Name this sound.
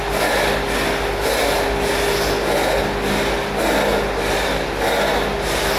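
breathing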